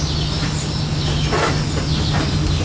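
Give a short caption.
Cedar waxwings calling.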